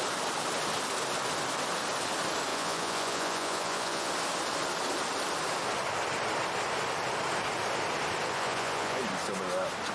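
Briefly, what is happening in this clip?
Mountain stream rushing and cascading over rocks.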